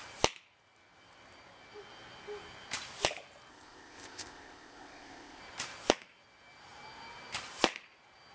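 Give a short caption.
Six arrows shot from a homemade crepe myrtle longbow hitting a target, each one a sharp hard smack.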